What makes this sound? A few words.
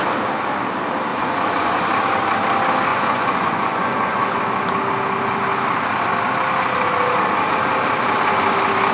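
vehicle engine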